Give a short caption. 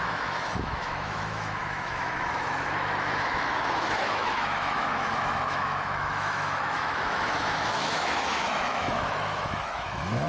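Ford Consul Coupe's turbocharged 2.9-litre V6 running.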